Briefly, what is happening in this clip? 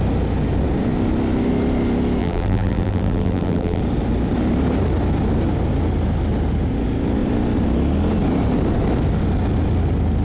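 Aprilia Caponord's V-twin engine running under way, its note rising and falling with the throttle.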